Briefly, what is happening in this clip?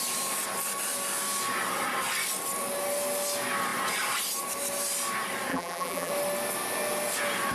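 Wet-extraction upholstery vacuum running with a steady, slightly wavering motor whine, its nozzle drawn across the fabric seat in repeated strokes.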